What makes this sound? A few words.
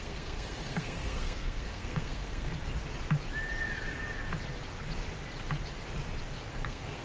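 footsteps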